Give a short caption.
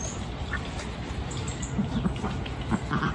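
Domestic ducks quacking: a quick run of three or four quacks.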